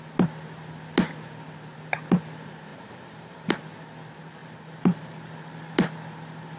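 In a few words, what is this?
computer mouse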